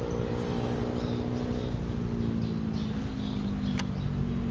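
Engine running steadily nearby, a low hum whose pitch drops slightly about two and a half seconds in, with a single sharp click about three and a half seconds in.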